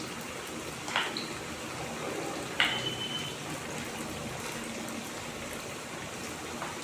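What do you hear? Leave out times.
Battered plantain fritters deep-frying in coconut oil: a faint, steady sizzle with four sharp pops and crackles from the hot oil.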